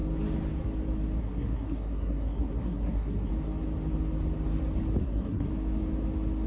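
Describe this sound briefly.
Alexander Dennis Enviro 200 Dart bus running along, heard from inside the saloon: the diesel engine and Allison 5-speed automatic drivetrain pulling steadily over a deep road rumble, with a few short clicks from the bodywork.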